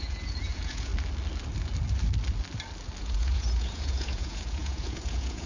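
Sausages and burgers sizzling on a gas barbecue grill, with a few light clicks of metal tongs, over a low, uneven rumble.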